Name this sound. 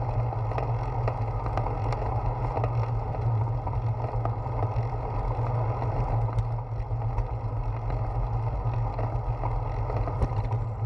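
wind noise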